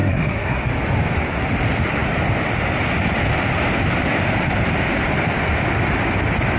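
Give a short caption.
Small surf breaking and washing up a sandy beach in a steady rush, with wind buffeting the microphone.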